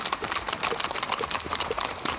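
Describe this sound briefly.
Hoofbeats of gaited horses moving at a fast singlefoot (rack), a rapid, even four-beat clip-clop that swells as riders pass close. A thin, steady high whine runs under it for most of the time.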